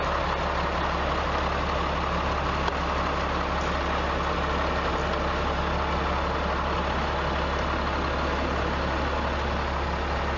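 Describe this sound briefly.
Caterpillar C7 diesel engine of a Ford F750 truck idling steadily, heard first from inside the cab.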